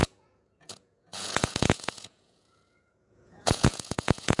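Stick-welding arc crackling on a thin square steel tube where it meets a steel base plate, in short bursts: a few quick crackles at the start, then a burst of about a second, and another of about a second near the end.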